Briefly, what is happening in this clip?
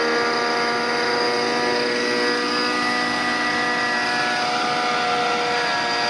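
O.S. MAX-55HZ glow engine of a JR Vibe 50 NEX nitro RC helicopter running at high, steady revs in flight.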